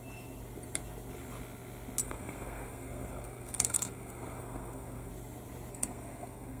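Tamiya sprue cutters snipping small plastic parts off a styrene sprue: four sharp clicks spread a second or two apart, the loudest a quick double snip a little past halfway, over a faint steady hum.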